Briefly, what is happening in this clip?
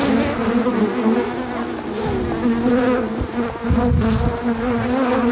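Swarm of honeybees buzzing right at the microphone, a steady, slightly wavering drone.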